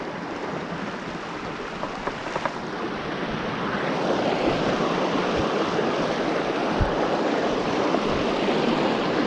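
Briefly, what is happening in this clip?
Steady wash of rushing water from a river cascade.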